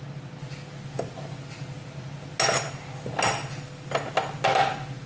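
A handful of light, sharp clinks of kitchen utensils, a spoon and spice containers, in two small clusters, over a steady low hum.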